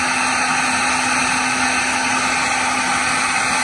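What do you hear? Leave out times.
Electric heat gun running steadily, its fan and motor giving a constant whooshing hum.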